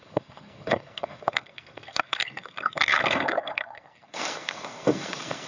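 Water splashing and sloshing as a hooked pike thrashes at the surface beside a boat, in irregular sharp splashes. The splashes drop away briefly about two-thirds of the way through, then start again.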